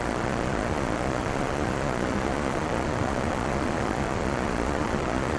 Limburg an der Lahn, Deutschland - flow of river Lahn
flow oth the river at the embankment of the water mill
(Sony PCM D50, DPA4060)
13 July 2014, ~18:00